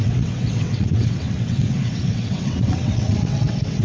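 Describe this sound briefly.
Close-up handling noise from a fishing rod and baitcasting reel.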